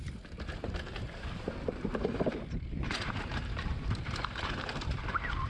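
Downhill mountain bike rolling fast over a dirt and rock forest trail: wind buffeting the camera microphone, tyres crunching on dirt and gravel, and the bike rattling and knocking over roots and stones. The rushing, crunching noise grows brighter about two and a half seconds in.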